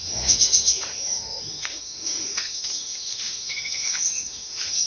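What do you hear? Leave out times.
Steady high chorus of insects with birds chirping and calling over it, and scattered scuffs and knocks.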